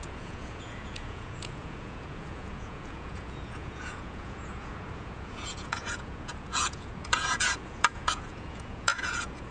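Metal spoon and fork scraping and clinking against a plate: a run of short, sharp scrapes starting about halfway through, over steady low background noise.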